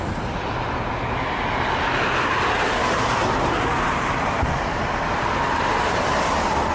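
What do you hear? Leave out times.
Diesel train engines running in a railway yard: a V/Line VLocity diesel railcar runs past close by while a group of diesel-electric locomotives moves at low speed.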